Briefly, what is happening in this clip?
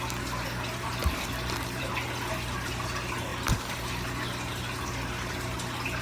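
Pink slime being stretched and worked by hand, giving off a few sharp pops as trapped air bubbles burst.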